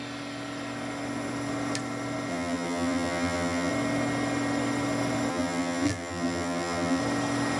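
American Turnmaster ATV-618-TR toolroom lathe running its cross-slide power feed: a steady machine hum that grows louder over the first three seconds as the feed speed is turned up, then holds steady. Two sharp clicks come about four seconds apart.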